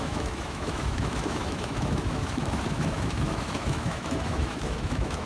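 Steady rain-like pattering of splashing water and flapping fish, as freshly harvested fish are scooped from a fish cage into a boat's hold.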